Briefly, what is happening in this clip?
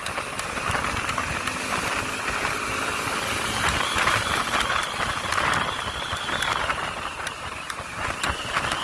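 Suzuki Gixxer SF 250's single-cylinder engine pulling hard from a standstill.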